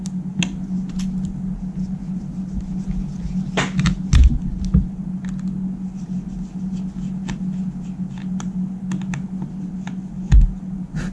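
Small screwdriver working the screws of a cassette deck's motor plate: light clicks and scrapes of metal, with a couple of louder knocks as the mechanism is handled, about three and a half seconds in and near the end. A steady low hum runs underneath.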